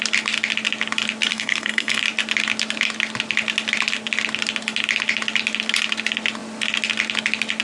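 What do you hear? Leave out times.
Fast, continuous typing on a Wind X mechanical keyboard with Gateron KS3 switches, a carbon fiber plate and GMK keycaps.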